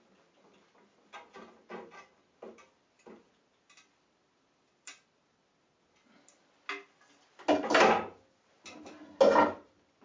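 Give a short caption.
Hand-saw blade being fastened into a wooden handle with small screws, washers and lock nuts: scattered light clicks and metal clinks of small hardware.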